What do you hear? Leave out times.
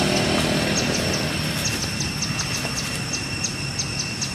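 Outdoor ambience: repeated trains of rapid, high-pitched chirps over a steady high whine.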